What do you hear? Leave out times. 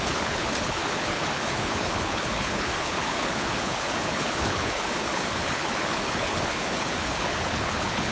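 Steady rain falling on a wet street, an even, unbroken hiss.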